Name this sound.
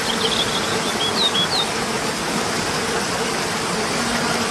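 waterfall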